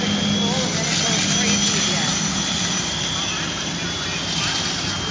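Fire engines' engines running their pumps with a steady drone and hum. A hiss of hose spray rises over it from about one to two and a half seconds in, with faint voices under it.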